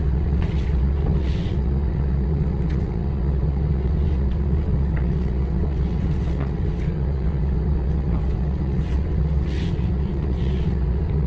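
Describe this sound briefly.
Steady low room hum, with scattered sharp clicks and light knocks from a camera stabiliser rig being handled and adjusted, bunched in a few short clusters.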